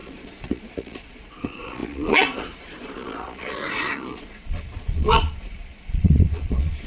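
Presa Canario puppy playing, giving two short barks about three seconds apart with softer vocal sounds between them. A low rumble runs through the second half.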